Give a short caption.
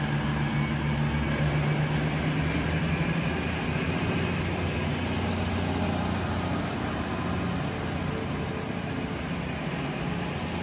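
V/Line VLocity diesel multiple unit running alongside the platform.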